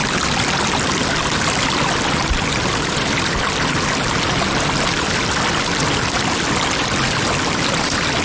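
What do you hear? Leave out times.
A big, fast river rushing: a steady, even hiss of flowing water.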